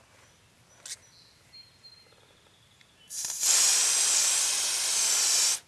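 Garden hose spray nozzle hissing as a jet of water sprays onto a car wheel and tyre for about two and a half seconds, starting about three seconds in and cutting off suddenly.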